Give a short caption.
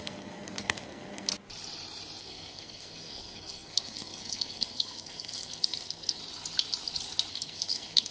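Water from a handheld shower sprayer rinsing long hair over a salon shampoo basin: a steady hiss of spray with splashing.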